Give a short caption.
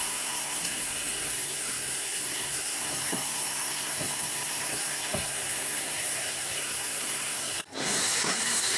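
Haas VF-5 CNC vertical machining center milling metal under flood coolant: steady spindle and cutting noise with the spray of coolant, chips and coolant ticking against the enclosure.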